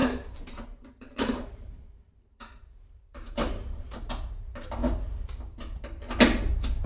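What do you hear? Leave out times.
Irregular knocking and clattering of metal engine parts and tools being handled and fitted.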